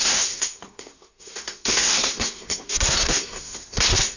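Packing tape pulled off the roll of a handheld tape-gun dispenser as a cardboard box is sealed: a loud, crackling screech of tape unwinding, a shorter pull at first, then a longer one after a short pause.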